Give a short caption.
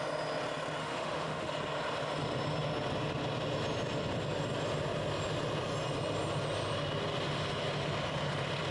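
Parcel train hauled by two diesel locomotives passing.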